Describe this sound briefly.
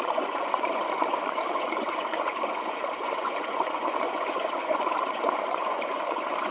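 Small stream spilling in a short cascade over rocks and ice, a steady trickling and splashing.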